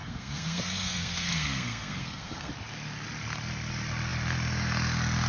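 Small youth ATV engine running as it is ridden, its pitch rising and falling with the throttle and growing louder near the end.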